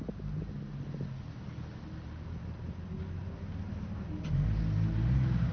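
Porsche 911's flat-six engine running at low speed as the car rolls slowly forward. It grows clearly louder from about four and a half seconds in as the car comes close.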